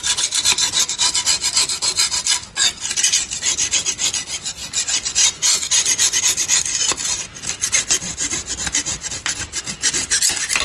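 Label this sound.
scraper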